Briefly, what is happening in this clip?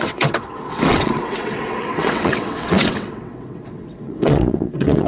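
Knocks, clicks and rustling around a parked car's driver door, heard from inside the cabin.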